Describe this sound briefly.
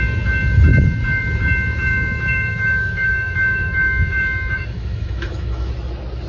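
Railroad crossing bells ringing rapidly and steadily while bi-level passenger cars rumble past on the rails and fade away.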